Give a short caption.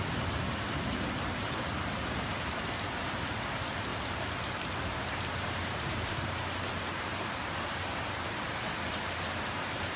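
Steady heavy rain pouring down.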